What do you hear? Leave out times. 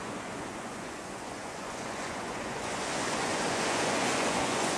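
Small waves breaking and washing up a sandy beach, the surf noise swelling and fading in several long surges.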